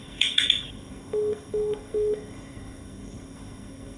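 Telephone line clicking and crackling as a call is hung up, followed by three short, evenly spaced beeps: the call-ended tone after the caller disconnects.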